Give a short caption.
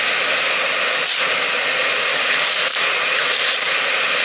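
Dry spaghetti strands clicking and rattling as a bundle is handled.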